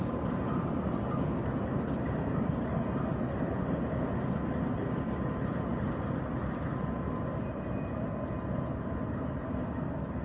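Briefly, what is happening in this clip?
Double-stack intermodal freight train rolling past: a steady rumble of the cars' wheels on the rails, easing slowly.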